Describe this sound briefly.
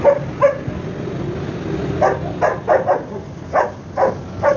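A dog barking over steady street traffic noise.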